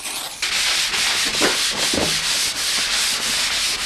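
Scotch-Brite pad scrubbing a cast iron jointer table wetted with WD-40, at about four back-and-forth strokes a second, starting about half a second in. The scrubbing lifts the dirt from the iron surface.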